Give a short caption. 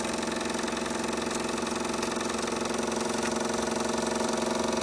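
Mamod SP1 toy steam engine running smoothly on live steam, a continuous even whirring with several steady tones.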